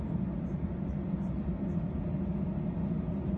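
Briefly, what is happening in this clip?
Steady cabin hum of an Airbus A321 heard from inside the cabin as the airliner moves slowly on the apron.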